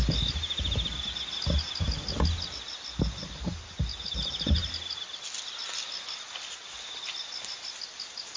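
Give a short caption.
Insects chirping steadily in high-pitched, pulsing trains.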